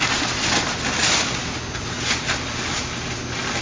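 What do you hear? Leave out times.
A disposable protective coverall rustling and crinkling in irregular swishes as it is stepped into and pulled up over clothes, over a low steady hum.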